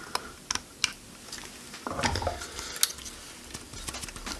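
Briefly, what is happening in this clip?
Small, scattered clicks and taps of fingers and small metal parts being handled on the circuit board inside the amplifier chassis.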